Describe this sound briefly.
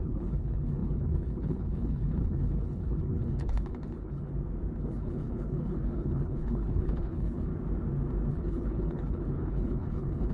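Steady low rumble of a car's tyres and engine heard from inside the cabin while driving at road speed.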